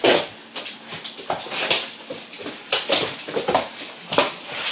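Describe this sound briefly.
A Great Dane romping with ferrets on a wooden floor: irregular thumps and claws scrabbling and clicking on the boards, with a few short dog whimpers.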